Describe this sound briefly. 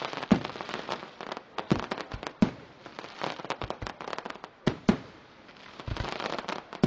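Aerial firework shells bursting in the sky.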